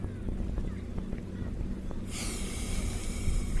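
A long sniff through the nose at a whisky glass, nosing the dram, starting a little after two seconds in and lasting nearly two seconds. A steady low hum runs underneath, with a few faint bird chirps in the first second.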